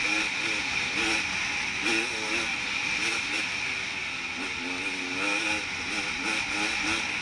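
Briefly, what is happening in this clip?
Off-road enduro motorcycle engine revving up and down continuously while riding a rough trail.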